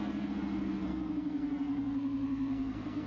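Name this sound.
car engine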